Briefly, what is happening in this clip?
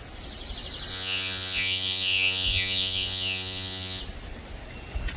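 Outdoor ambience of songbirds chirping and singing in short phrases.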